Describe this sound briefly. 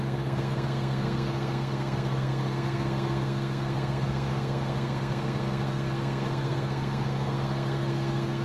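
Microlight trike's engine and pusher propeller running with the trike standing still.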